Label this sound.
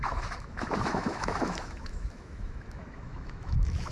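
water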